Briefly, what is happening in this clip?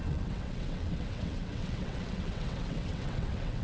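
Steady, loud rumble of a freight train's cars rolling past, mixed with heavy rain, heard from inside a car.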